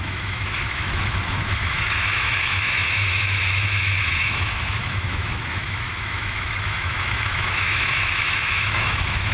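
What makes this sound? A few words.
wind noise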